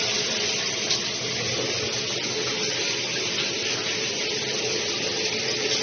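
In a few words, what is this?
shower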